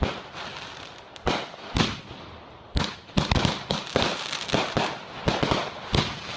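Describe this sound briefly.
Aerial fireworks going off in rapid succession: shells launching and bursting with dozens of sharp bangs and crackle.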